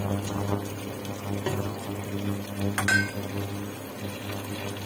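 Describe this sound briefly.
Wooden spatula stirring chicken in a stainless steel pot, scraping and knocking against the metal.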